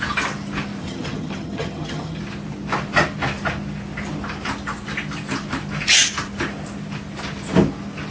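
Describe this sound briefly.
Pet budgerigars giving scattered short chirps and clicks.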